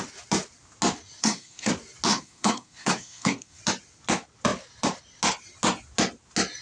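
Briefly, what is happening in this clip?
Boxing reflex ball on a headband elastic being punched over and over.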